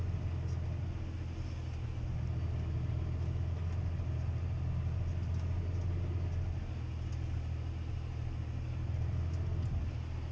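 John Deere 6R tractor engine running steadily under load, pulling a plough through heavy, wet soil: a deep, even drone.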